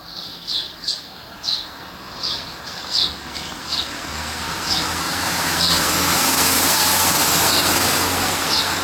Soundscapes > Urban
NKC morning
This was recorded on a Samsung Galaxy of the sounds of the city and birds in the early morning in West Africa. We can hear a lorry unloading, passing traffic and mostly birds.
Domestic, passing-traffic, city-sounds, birdsong, nature, birds, bird, field-recording, West-Africa, Africa, garden-sounds, African-city-sounds, ambiance